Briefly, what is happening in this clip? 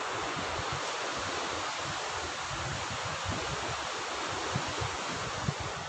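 Sea surf breaking and washing up a sandy beach: a steady, continuous rush of waves.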